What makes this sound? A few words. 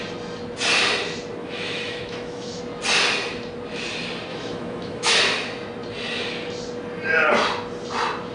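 breathing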